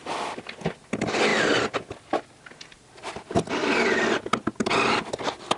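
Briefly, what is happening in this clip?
Metal parts of a flush door handle mechanism clicking and knocking as the handle and its latch racks are fitted into the gear in a fiberglass aircraft door.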